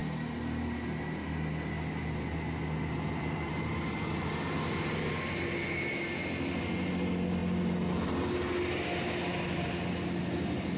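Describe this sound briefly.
Class 158 diesel multiple unit 158823 sounds its three-tone horn.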